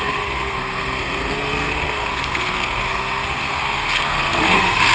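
2011 Arctic Cat M8 snowmobile's 800 cc two-stroke twin engine running at steady throttle through deep snow. Near the end the revs climb and it gets louder.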